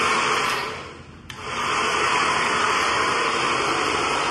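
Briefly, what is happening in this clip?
Agaro HD1120 2000-watt hair dryer with a diffuser attachment, blowing steadily.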